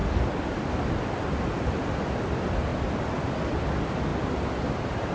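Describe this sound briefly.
Steady rushing of a shallow river running over rocks.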